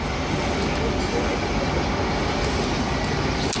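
Steady low rumbling outdoor background noise with no distinct events, and a short click near the end.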